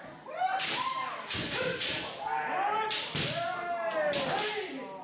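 Kendo sparring: bamboo shinai land on armour with sharp cracks, several times and often in quick pairs. Fencers give long pitched kiai shouts and stamp on the wooden floor.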